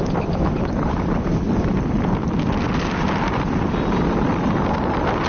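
Strong wind buffeting the phone's microphone: a steady, loud rushing noise.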